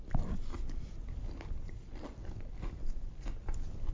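A person chewing food: a run of small, irregular crunchy clicks, with one sharper crack about a third of a second in.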